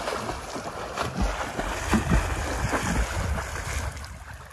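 A swimmer kicking and splashing in river water while paddling on an inflated rubber inner tube, with wind on the microphone. The splashing dies down near the end.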